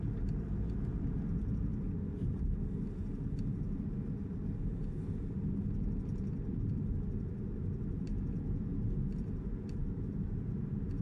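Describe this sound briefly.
A car driving, heard from inside the cabin: a steady low rumble of engine and tyre noise.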